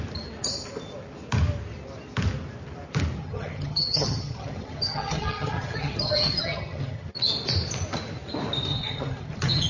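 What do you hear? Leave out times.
A basketball bouncing repeatedly on a hardwood gym floor during live play.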